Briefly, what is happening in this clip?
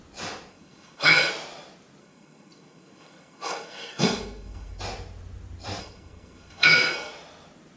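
A man breathing hard while jerking two kettlebells overhead: a run of short, sharp puffs through the mouth.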